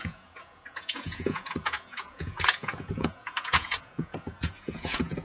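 Aluminium foil tray being handled and set down on a tile floor: an irregular run of crinkles, clicks and light knocks that stops about five seconds in.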